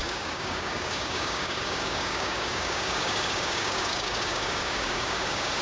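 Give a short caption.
Heavy construction machinery running steadily: cable excavators' engines giving a continuous loud noise, with a low hum that cuts out and comes back a few times.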